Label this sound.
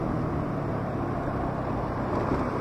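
vehicle engine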